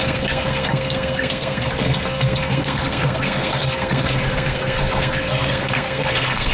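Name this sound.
water pump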